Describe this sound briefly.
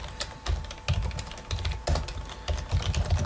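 Typing on a computer keyboard: a run of irregular key clicks, with a few louder keystrokes now and then.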